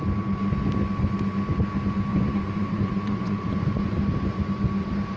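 Abdullah AE-390 dough kneader's electric motor running with a steady hum, with uneven low knocks and rattles underneath.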